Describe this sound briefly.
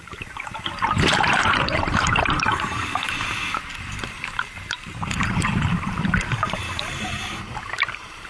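A scuba diver breathing through a regulator underwater.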